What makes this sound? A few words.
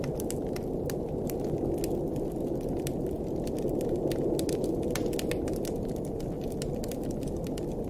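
fireplace fire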